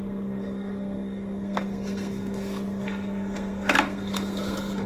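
Steady low electrical hum, with a few faint clicks and a short rattle of handling about four seconds in.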